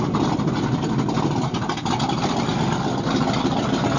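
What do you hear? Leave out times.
Pure stock race car engine idling steadily, a low rumble with no revving.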